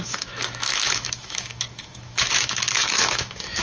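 Clear plastic bag crinkling and rustling as plastic model kit sprues are handled. It comes in two spells: one just after the start lasting about a second, and another a little past the middle.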